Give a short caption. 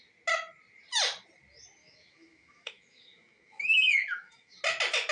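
Indian ringneck parakeet calling: a few short chirps, a downward-sliding call, a rapid rasping chatter.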